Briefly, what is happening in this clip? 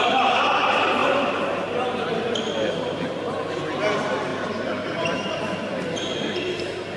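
Echoing sports-hall background of people talking.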